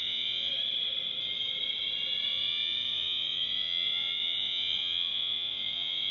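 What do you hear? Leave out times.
Building fire alarm system sounding: a high tone sweeping upward, repeated over and over without pause.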